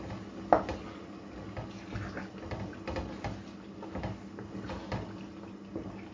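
Wooden spoon stirring a thick tomato-and-meat stew in a pot, with wet scraping and scattered knocks of the spoon against the pot; the loudest knock comes about half a second in.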